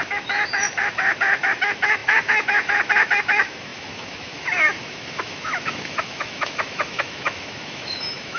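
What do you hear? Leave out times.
Red junglefowl clucking: scattered single clucks.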